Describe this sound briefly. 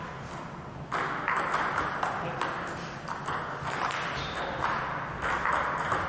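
Table tennis ball clicking back and forth off rubber paddles and the table through several rallies.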